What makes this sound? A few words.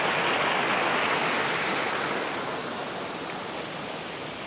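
river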